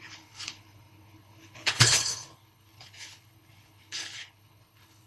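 Crockery clinking: a single sharp, ringing clink about one and a half seconds in, with a few softer knocks, over a steady low hum.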